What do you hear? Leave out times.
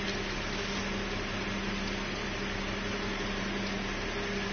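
Nissan Diesel truck's diesel engine running with its PTO-driven hydraulic pump engaged, a steady droning hum that holds one pitch throughout.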